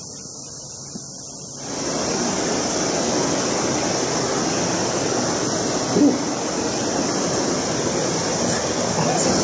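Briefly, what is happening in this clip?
Underground waterfall and stream in a limestone cave, a loud, even rush of falling water.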